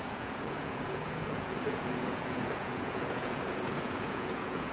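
Steady low drone of a running motor-vehicle engine, with level low tones held under a noise haze.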